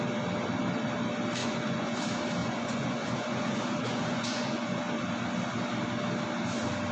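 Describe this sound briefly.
Steady mechanical hum and hiss of a room.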